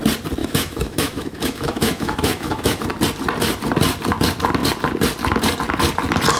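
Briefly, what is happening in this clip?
A tomato being sliced on a Nicer Dicer Fusion's slicing blade, the plastic food holder pushed rapidly back and forth over the blade.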